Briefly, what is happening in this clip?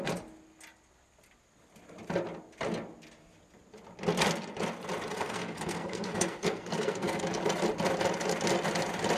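Stainless gas grill being wheeled over pavement.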